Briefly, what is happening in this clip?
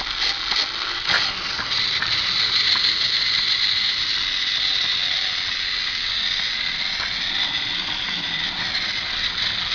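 Tomy battery-powered toy train locomotive running along plastic track: a steady high whine from its small electric motor and gears, with a few brief clicks.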